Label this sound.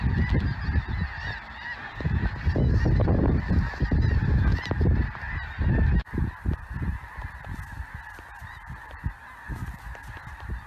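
snow geese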